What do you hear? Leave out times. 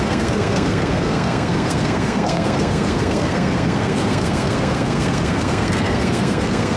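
Sheep carcass being cut up by hand with a knife: a few sharp knocks of the blade over a steady rushing outdoor noise.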